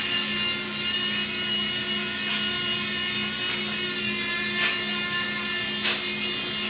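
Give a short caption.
Blade MSR micro RC helicopter in flight: the steady high-pitched whine of its small electric motors and spinning rotor, with a few faint clicks.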